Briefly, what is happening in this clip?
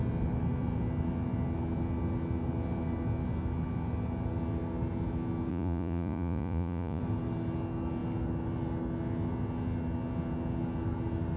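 Boeing 737-800's CFM56-7B turbofan engines at takeoff and climb thrust, heard from inside the passenger cabin: a steady drone with humming tones over a deeper rumble.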